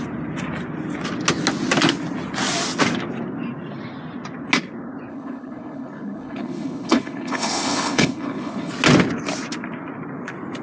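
Handling noises in a car's leather-seated cabin: a scattering of about seven sharp clicks and knocks, the loudest near the middle and about eight and a half seconds in, with two short bursts of rustling.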